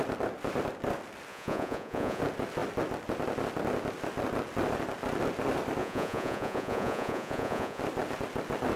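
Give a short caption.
Aerial fireworks display: loud, dense, unbroken crackling and bangs as shells and glittering stars burst overhead.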